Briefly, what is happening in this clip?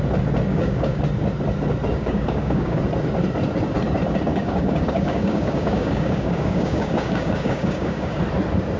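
Metra diesel commuter train passing close by.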